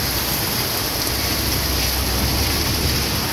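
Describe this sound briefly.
Steady rain falling on a street and pavement, a constant hiss.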